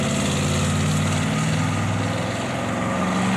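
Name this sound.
pickup truck engine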